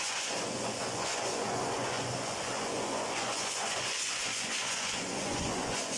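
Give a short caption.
Pet grooming dryer blowing air through its hose.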